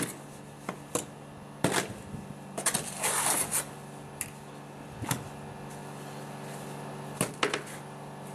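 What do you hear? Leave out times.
Steel spade scraping and chopping through wet cement mix in a metal wheelbarrow, with irregular clanks of the blade against the barrow pan and a few longer scraping passes, over a steady low hum.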